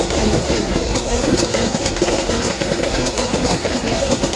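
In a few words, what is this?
train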